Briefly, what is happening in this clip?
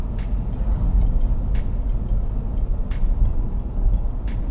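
Suzuki Carry van's engine and road noise heard from inside the cab while driving: a loud, steady low rumble.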